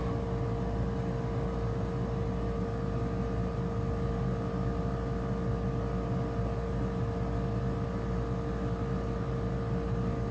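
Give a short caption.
Steady machine hum with a constant mid-pitched tone over a low drone, unchanging throughout.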